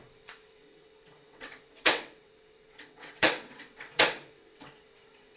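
Three sharp clacks of things being handled at the stove, about two seconds in, at three and a half seconds, and just after four seconds, with a few fainter clicks between, over a steady hum.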